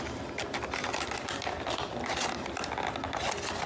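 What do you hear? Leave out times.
Fingers working open a small cardboard lipstick box: irregular light clicks, taps and rustles of the card being handled.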